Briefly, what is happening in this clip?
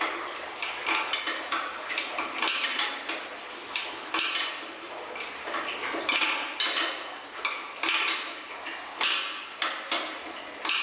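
Manual chain hoist being hauled on.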